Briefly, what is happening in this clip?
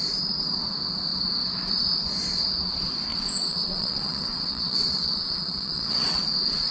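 Insects trilling in a steady, unbroken high-pitched drone.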